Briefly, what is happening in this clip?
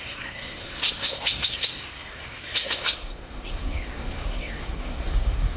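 Field ambience of wild birds and insects: small birds give short, repeated falling chirps, and an insect keeps up a fast, high ticking through most of the stretch.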